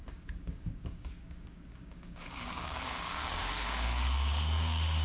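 A few light clicks and taps, then a dual-action car polisher starts about two and a half seconds in and builds to a steady low running hum, its microfiber pad working a one-step compound over the paint of the hood.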